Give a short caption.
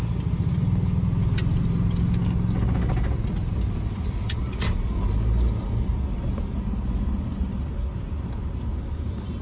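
Low, steady engine and road rumble inside a car's cabin while driving slowly.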